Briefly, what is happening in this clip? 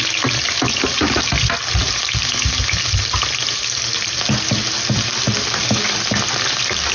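Chopped onion and garlic sizzling in hot oil in a nonstick pan.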